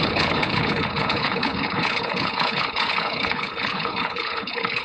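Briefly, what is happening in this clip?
Semi truck's diesel engine idling steadily, heard from inside the sleeper cab.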